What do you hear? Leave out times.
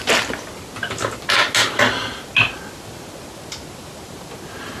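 A bottle of Pinaud Clubman aftershave being handled.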